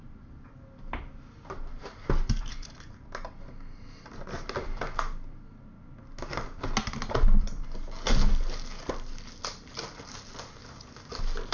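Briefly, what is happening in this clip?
Plastic wrapping on sealed hockey card boxes and packs crinkling and tearing as they are opened by hand, in repeated bursts with light clicks and knocks of cardboard.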